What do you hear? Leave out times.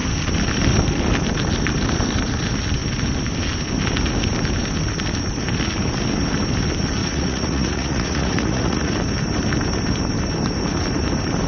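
Gotway MSuper3 electric unicycle rolling along a gravel path: tyre crackling over gravel with wind rumbling on the microphone, and a thin steady high whine.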